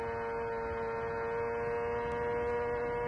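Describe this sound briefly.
Yamaha R6's inline-four engine held at steady high revs while cruising at highway speed, a single unchanging high-pitched whine over the low rush of wind.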